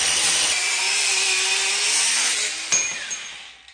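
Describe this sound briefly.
Angle grinder grinding a hardened steel hammer head clamped in a vise.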